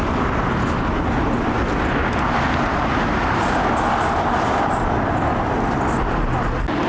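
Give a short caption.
Jet airliner engines running loud and steady.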